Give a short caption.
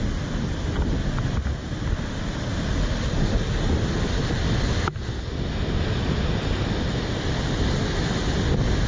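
Big ocean waves breaking against coastal rocks, a continuous wash of crashing, churning white water, with wind rumbling on the microphone.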